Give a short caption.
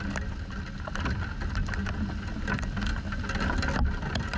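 Steady rain falling during a thunderstorm, with many sharp drops striking close to the microphone and an uneven low rumble underneath.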